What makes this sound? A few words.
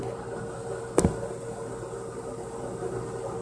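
hum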